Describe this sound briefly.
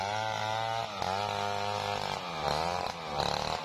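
Large two-stroke chainsaw, a Stihl 070, cutting through a big hardwood log.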